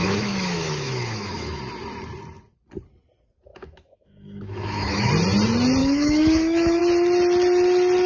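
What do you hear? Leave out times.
Personal blender motor grinding roasted whole spice seeds to powder.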